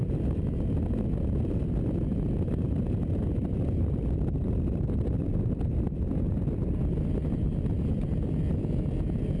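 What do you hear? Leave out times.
Wind buffeting the microphone of an open-top Mazda MX-5 at speed, with its engine running underneath. The noise is loud, steady and deep throughout.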